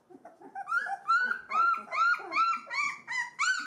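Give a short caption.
Two-week-old Gordon Setter puppies whimpering and squeaking.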